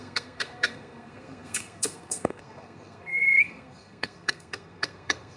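Runs of sharp clicks, about four a second, with one short whistle a little past the middle that rises and then holds level.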